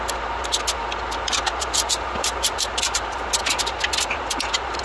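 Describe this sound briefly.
Torque wrench ratcheting in short strokes, quick runs of small metallic clicks, as the oil pan bolts are tightened to 80 inch-pounds.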